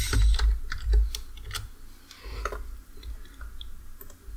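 Scattered clicks of a computer mouse and keyboard, over a low rumble.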